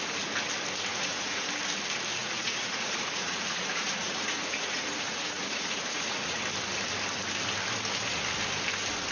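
Heavy typhoon rain falling steadily, a dense, even hiss.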